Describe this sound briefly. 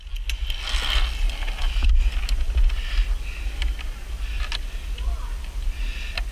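Scattered light clicks and rustles over a steady low rumble.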